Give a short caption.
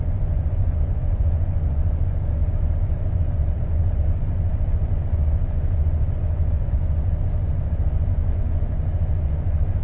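Vehicle engine idling, a steady low rumble heard from inside the cab, with no change in speed.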